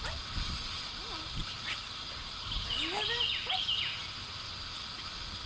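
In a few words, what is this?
bird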